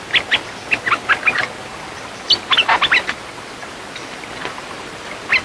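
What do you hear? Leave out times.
Bulbuls calling in quick runs of short, sharp chirps.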